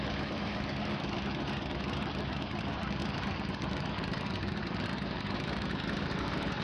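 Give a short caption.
An engine running steadily for the first part.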